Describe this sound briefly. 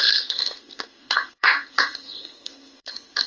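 Rabbits moving about in a wire cage.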